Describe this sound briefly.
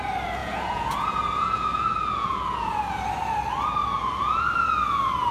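Several emergency vehicle sirens wailing and yelping over one another in heavy traffic.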